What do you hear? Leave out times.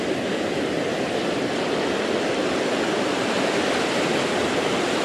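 Ocean surf breaking and washing up the beach at close range, a steady rush that swells and eases as the waves come in.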